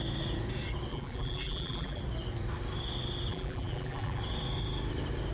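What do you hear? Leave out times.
Crickets chirping: a steady run of quick high chirps.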